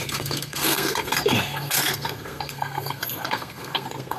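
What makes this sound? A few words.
hand tools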